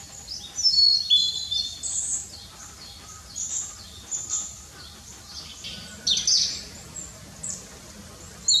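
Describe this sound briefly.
Male blue-and-white flycatcher singing.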